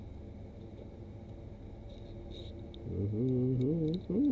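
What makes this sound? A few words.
humming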